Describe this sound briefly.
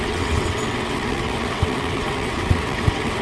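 Steady whirring hum of a running film projector's motor and fan.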